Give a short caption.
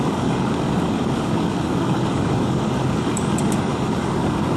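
Bunsen burner flames running with a steady rushing noise.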